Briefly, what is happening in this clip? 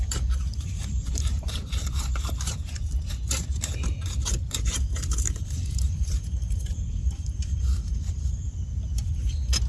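Hand and arm working in a flooded crab burrow in soft mud: irregular wet squelches, splashes and small clicks, over a low steady rumble.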